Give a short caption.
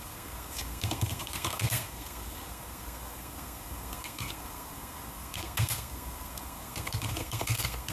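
Typing on a computer keyboard.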